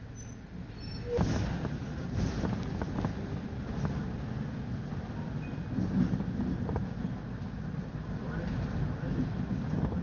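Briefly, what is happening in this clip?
City bus engine and road noise heard from inside the cabin while riding.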